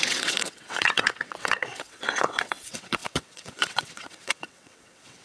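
Dry birch bark crumpling and crackling in a hand, then, from about half a second in, a quick string of sharp clacks and knocks as rocks are set against one another, thinning out towards the end.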